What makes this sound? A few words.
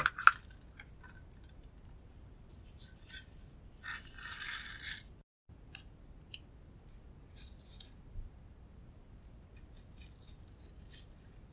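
spatula scraping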